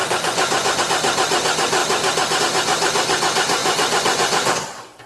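Opel/Vauxhall diesel engine cranking on its starter motor with an even, rapid chugging rhythm, then winding down about five seconds in. With the injector high-pressure pipes left loose to bleed air and fuel out, the rail cannot build pressure, so the engine turns over without firing.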